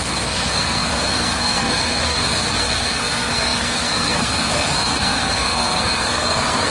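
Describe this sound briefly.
Steam locomotive at rest or barely moving, giving a steady rushing hiss with a thin high whine over a low hum, and no exhaust chuffs.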